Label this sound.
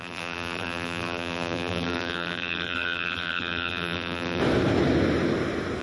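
birds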